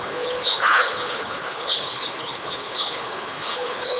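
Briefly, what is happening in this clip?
Birds calling in woodland.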